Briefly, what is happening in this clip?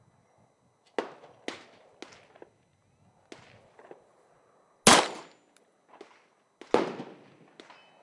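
Three slow, deliberate shots from a Wilson Combat Vickers Elite 1911 pistol firing 115-grain Federal American Eagle rounds.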